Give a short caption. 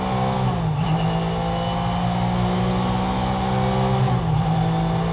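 Porsche GT3's flat-six racing engine heard from inside the car under full acceleration.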